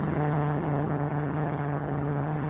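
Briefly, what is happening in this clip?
Helicopter flying low overhead and moving away.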